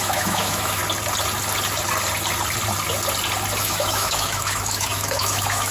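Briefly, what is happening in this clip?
Water streaming and splashing steadily into a holding tank of live eels, over a steady low hum.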